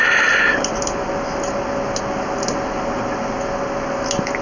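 A few faint, light clicks of a small metal hand tool working at the chip on a MacBook Pro logic board, over a quiet steady hum. A brief soft hiss in the first second is the loudest part.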